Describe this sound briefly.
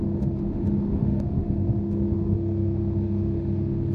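Mercury outboard motor running steadily, driving a boat along under power.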